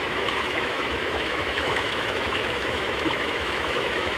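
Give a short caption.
Fast, shallow creek water rushing steadily through grass and reeds.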